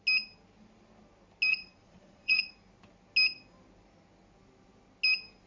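CashTek ST-8192T banknote counter's touch-screen key beep, sounding at each tap on the screen: five short, high beeps at uneven intervals.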